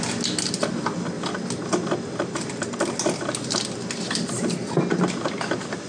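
Light, irregular clicking and tapping against a ceramic coffee mug as small hands work inside it, with one sharper knock about four and a half seconds in.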